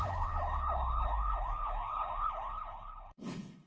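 Emergency-vehicle siren in a fast yelp, about three sweeps a second, over a low rumble. It cuts off abruptly just after three seconds and is followed by a short swoosh that falls in pitch.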